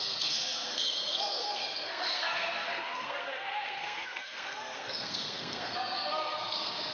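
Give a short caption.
Live sound of an indoor basketball game: the ball bouncing on the court amid the voices of players and spectators, echoing in a large gym.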